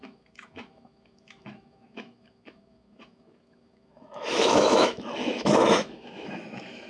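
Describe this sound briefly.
Eating udon noodles: small chewing and mouth clicks.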